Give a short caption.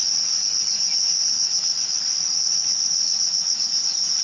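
Steady chorus of trilling insects, a continuous high-pitched buzz that holds without a break, with a few faint short chirps now and then.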